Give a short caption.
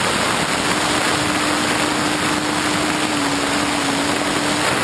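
Onboard sound of a Multiplex Dogfighter RC plane in flight: a steady hum from its electric motor and propeller that holds near one pitch with small dips, over heavy rushing wind noise on the camera's microphone.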